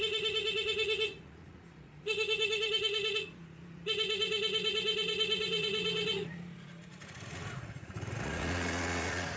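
Motorcycle disc horn sounding through a horn interrupter ('putus-putus') module, which chops each blast into a rapid stutter: three presses, the last one the longest. After them comes a rushing noise that swells and fades.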